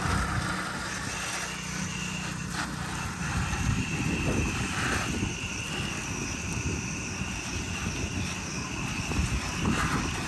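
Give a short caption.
Pressure-washer wand spraying a rinse stream onto vinyl siding and soffit: a steady hiss of water.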